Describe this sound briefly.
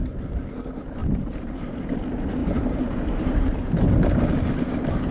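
Wind buffeting the microphone of a mountain bike riding downhill on a dirt trail, with the rumble of the tyres rolling over the ground. The noise swells and eases in several surges.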